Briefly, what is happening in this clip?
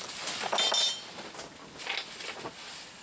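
Clinks and knocks of metal hardware and tools being handled on a wooden workbench.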